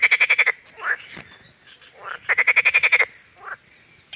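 A frog calling loudly twice, each call a rapid rattling croak of about ten pulses lasting under a second, the second starting about two and a half seconds after the first.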